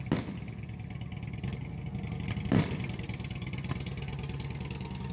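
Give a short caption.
Aerial firework shells bursting.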